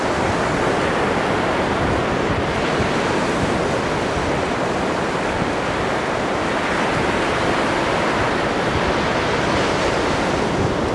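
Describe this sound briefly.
Ocean surf washing steadily onto a beach, mixed with wind buffeting the microphone.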